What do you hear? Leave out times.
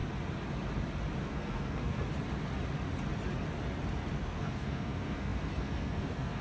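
Steady cockpit noise of an Airbus A320-231 in flight: an even rush of airflow and engine noise, heaviest at the low end.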